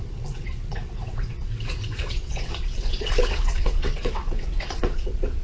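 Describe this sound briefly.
Water sloshing, splashing and dripping in a plastic tub as a plastic gold pan of paydirt is swirled, shaken and tipped under the water, washing the lighter material out of the pan. The splashes come irregularly throughout.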